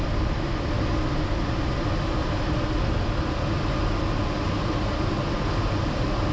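Yurikamome Line rubber-tyred automated train running, a steady low rumble inside the car.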